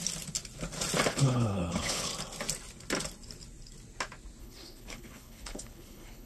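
Small clicks and cracks of plastic and circuit-board parts being trimmed, pried and handled, denser in the first two seconds, with a brief low mutter about one and a half seconds in.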